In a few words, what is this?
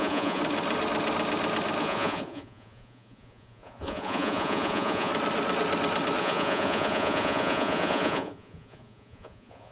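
sewing machine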